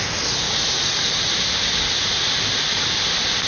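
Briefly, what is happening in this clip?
Waterfall and rushing river water.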